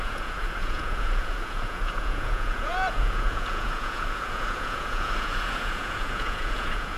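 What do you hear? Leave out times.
Whitewater rapids rushing steadily around an inflatable raft, with a deep low rumble underneath.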